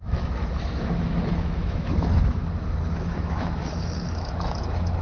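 Wind rumbling steadily on the microphone at the seafront during a fight with a hooked fish.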